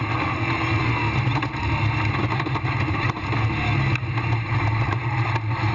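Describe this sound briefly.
Rally car engine heard from inside the cockpit at full speed on a dirt stage, revving up and dropping back again and again through the gears.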